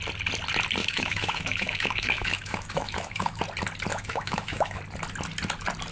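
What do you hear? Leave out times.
Water poured into a plastic bowl of tapioca starch and stirred in with a metal spoon: splashing and sloshing with many small clicks of the spoon against the bowl.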